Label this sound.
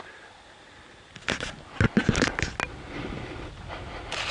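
footsteps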